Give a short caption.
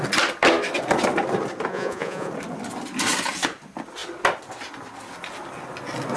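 Skateboard wheels rolling and rattling over a concrete floor, with sharp clacks and knocks throughout, in several runs split by short pauses.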